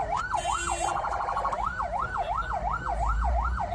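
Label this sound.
siren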